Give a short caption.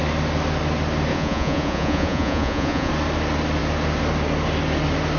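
Diesel truck engine idling steadily: an even, low engine hum.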